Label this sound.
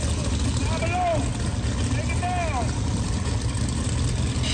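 car engine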